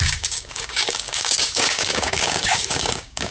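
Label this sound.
foil wrapper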